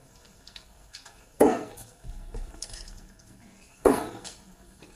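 Two sharp thuds about two and a half seconds apart, each dying away quickly: darts striking a bristle dartboard.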